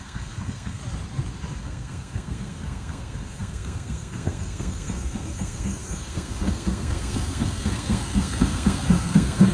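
BR Standard Class 5 steam locomotive No. 73156 approaching and getting steadily louder. A steady steam hiss runs throughout, and a rhythmic beat of exhaust and wheels comes in over the last few seconds as it draws level.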